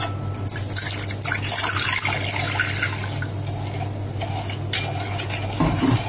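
Warm water being poured from a glass into a mixing bowl, a faint splashing trickle with a few small clinks. A dull knock about five and a half seconds in.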